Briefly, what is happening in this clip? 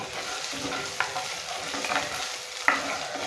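Serving spoon scraping and knocking against the inside of a hot pot as food is dished out, with irregular sharp knocks over a low, steady sizzle from the pan.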